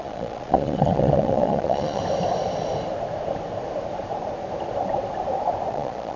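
Scuba diver breathing through a regulator, heard underwater: a louder, bubbly exhale starts suddenly about a second in and lasts about two seconds, over a steady muffled underwater rush.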